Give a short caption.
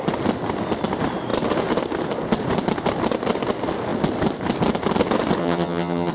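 Fireworks and firecrackers going off in a dense, continuous barrage: many overlapping bangs and crackles with no pause.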